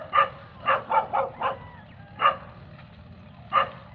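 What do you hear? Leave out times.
A dog barking, about eight short sharp barks at uneven intervals.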